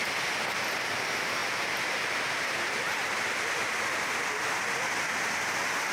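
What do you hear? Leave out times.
Steady rush of flowing water, with a few faint clicks scattered through it.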